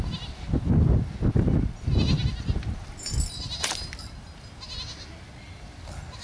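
Goats bleating a few times in short wavering calls, over heavy low rumbling bursts. A single sharp click about three and a half seconds in.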